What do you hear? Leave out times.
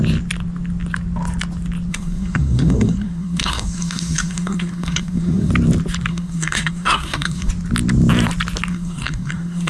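Newborn French bulldog puppies nursing: many small wet sucking and smacking clicks.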